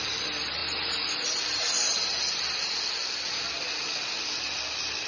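Handheld fiber laser welder working on steel plate: a steady hiss of shielding gas and spatter, a little louder for a second or so early on, with a low hum underneath.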